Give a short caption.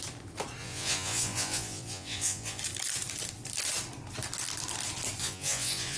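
Foil trading-card pack wrappers crinkling and crumpling in the hands, a string of irregular crackles.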